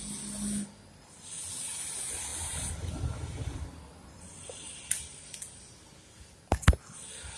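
Bath-time sounds of a wet Cavalier King Charles Spaniel being lathered by hand: a wet hiss that comes and goes, broken by a few sharp knocks, the loudest about six and a half seconds in.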